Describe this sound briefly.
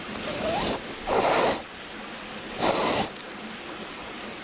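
A metal crevicing tool scraping gravel out of a crack in bedrock.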